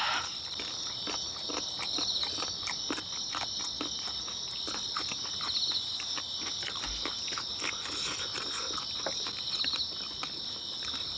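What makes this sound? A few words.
insects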